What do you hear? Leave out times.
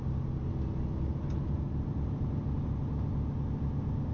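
Mercedes-Benz Actros SLT truck's diesel engine droning steadily, heard from inside the cab while the truck drives slowly.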